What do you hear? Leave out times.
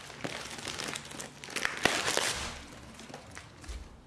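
Crinkling and crackling of tight courier packaging being torn and pulled off a product box by hand.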